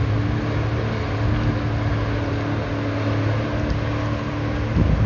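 Jet ski engine running with a steady droning hum as it crosses open water. A couple of brief low buffets of wind on the microphone come near the end.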